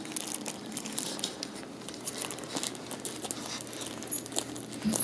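Clear plastic bag crinkling faintly as it is snipped open with scissors, with scattered small clicks and rustles.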